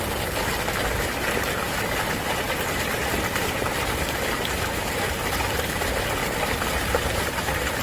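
Heavy storm runoff gushing out of a downspout elbow and splashing onto decorative rock, a steady rush of water from the volume of a hard rain coming off the roof.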